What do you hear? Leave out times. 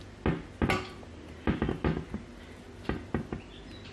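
Metal spoon clinking and scraping against a metal baking tray and pizza bases while tomato sauce is spread: a string of irregular light clicks and knocks.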